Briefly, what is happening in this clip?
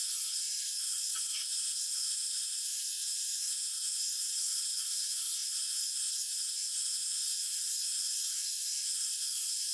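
Metal lathe turning a cast aluminium billet, the cutting tool taking a cut: a steady high-pitched whine and hiss.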